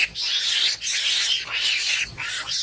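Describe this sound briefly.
Loud mongoose (garangan) calls played as a hunting lure: an unbroken run of harsh, raspy chattering in quick pulses.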